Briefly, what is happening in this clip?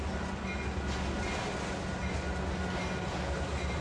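Metra MP36PH-3S diesel passenger locomotive sounding its multi-note air horn as it approaches, in a run of short and long blasts.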